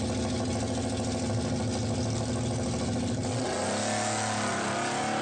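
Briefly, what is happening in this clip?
Two drag race cars' engines idling with a loud, steady rumble at the starting line.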